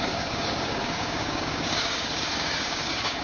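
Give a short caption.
Homemade engine-driven circular sawmill running, its large blade sawing through hardwood logs. A high whine from the cut grows and fades as each pass through the wood starts and ends.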